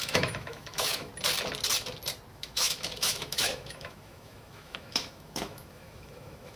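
Hand tools and metal engine parts clicking and clinking as the top end of a 2234cc air-cooled VW engine is taken apart; a run of irregular clicks that thins out after about four seconds, with two last clinks near the end.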